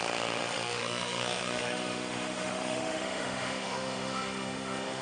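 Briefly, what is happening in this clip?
A motor vehicle's engine idling with a steady, unchanging pitch.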